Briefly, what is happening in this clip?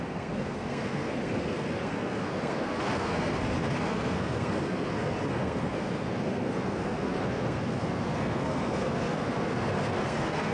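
Ocean surf washing onto a beach.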